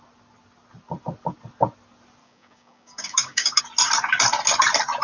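A few soft taps, then a quick, dense run of clicks and clatter from painting tools knocking against containers on a worktable.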